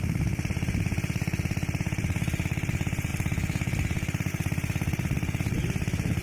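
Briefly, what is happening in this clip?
Small engine-driven water pump running steadily with a fast, even chugging.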